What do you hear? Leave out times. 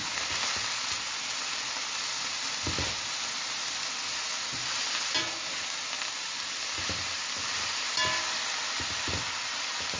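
Chopped mustard callaloo greens sizzling in hot oil in a pot as handfuls of greens are added, with a few sharp clicks now and then.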